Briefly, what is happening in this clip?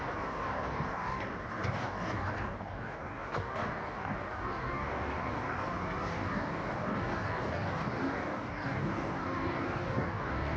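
Heavy truck engines running hard under load as a semi-trailer is dragged through broken ice and slush.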